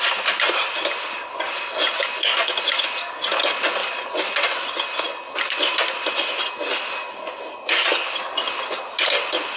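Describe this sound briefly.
Small hand tube cutter being turned around a fridge's refrigerant pipe to cut through it: a dense, irregular run of small clicks and scrapes.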